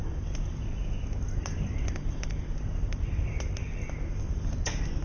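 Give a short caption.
Wood campfire crackling under a cast iron skillet.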